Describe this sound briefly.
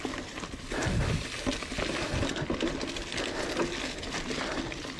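Mountain bike being ridden along a cross-country dirt trail, rattling and knocking over the bumps.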